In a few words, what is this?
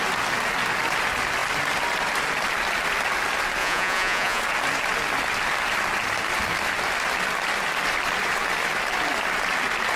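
audience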